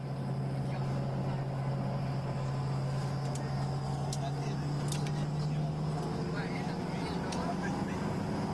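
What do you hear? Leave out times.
Car engine and road noise heard from inside a moving car's cabin.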